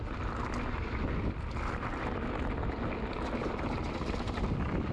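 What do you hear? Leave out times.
Wind buffeting the microphone over the rumble of mountain-bike tyres on a rocky gravel trail, with many quick clicks and rattles as the bike clatters over stones and roots.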